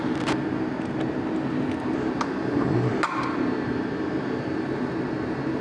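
Steady low hum with a few sharp metallic clicks of hand tools on the intercooler hose clamps, the loudest about three seconds in.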